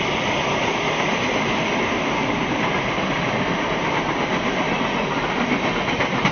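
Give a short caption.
Freight train cars rolling past at speed, a steady continuous noise of steel wheels running on the rails.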